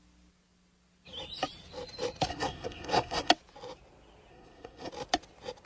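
Irregular light clicks and rubbing from small metal cups being handled on a counter, starting about a second in after a short silence.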